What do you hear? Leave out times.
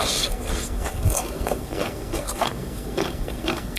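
A person biting and chewing raw vegetables and a spicy shrimp salad close to the microphone, with irregular crisp crunches and wet mouth sounds.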